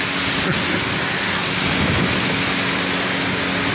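Steady outdoor background noise with a faint low hum, a brief short sound about two-thirds of a second in, and a low rumble around two seconds in.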